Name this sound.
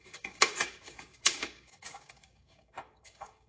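plastic cup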